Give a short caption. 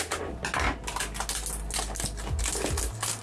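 Plastic shrink wrap on a small cardboard blind box crackling in rapid, irregular clicks as it is cut with scissors and handled.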